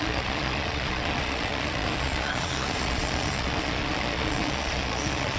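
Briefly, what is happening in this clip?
Loaded freight train of covered wagons rolling past: a steady, even rumble of wheels on rails, with no separate clicks or horn.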